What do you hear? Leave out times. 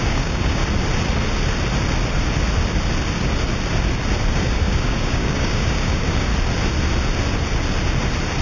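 Harsh noise wall recording: a loud, unchanging wall of dense static, thick rumble and hiss together, with no rhythm or pitch.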